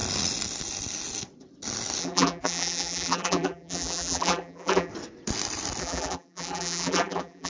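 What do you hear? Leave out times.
Stick arc welding crackling in short stretches that break off abruptly, mixed with repeated clanks and knocks of steel bars and pipe being handled and set against the steel door frame.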